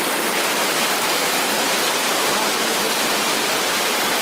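Steady, even rushing of flowing hill-river water.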